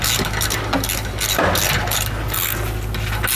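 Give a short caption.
Hand ratchet clicking in quick, uneven runs as it backs out the T50 Torx set screw that holds the rear brake rotor to the hub, the screw having just broken free.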